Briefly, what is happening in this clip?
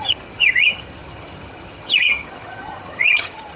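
Kingfisher calling.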